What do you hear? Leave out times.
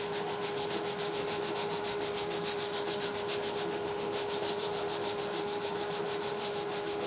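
Hand sanding with sandpaper on wood, rubbing in repeated strokes, over the steady hum of a dust extractor drawing air through the downdraft sanding box.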